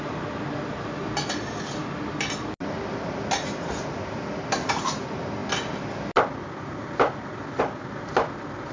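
A metal ladle stirring and tossing cabbage in a stainless steel pan, clinking and scraping against the metal now and then over a steady hiss. About six seconds in this gives way to a broad kitchen knife chopping through carrot onto a cutting board in steady strokes, a little under two a second.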